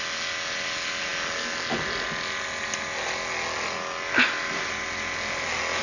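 Liveryman Harmony Plus cordless horse clippers running, a faint steady electric buzz, with a few short louder sounds over it.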